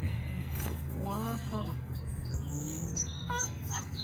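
Birds chirping faintly in the background, with thin high calls in the second half, over a steady low hum. A short wordless voice sound rises and falls about a second in.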